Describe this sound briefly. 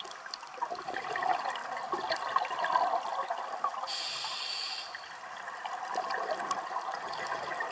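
A scuba diver breathing through a regulator underwater.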